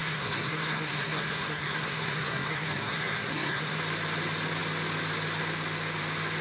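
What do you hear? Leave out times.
Electric blender motor running steadily at an even pitch, blending bird's eye chilies, garlic and cooking oil into a coarse sambal paste.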